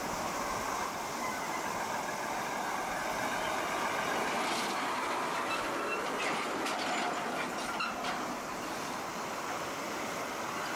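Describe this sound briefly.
Heavy diesel semi-tractors hauling container trailers driving past close by: steady, loud engine and tyre noise.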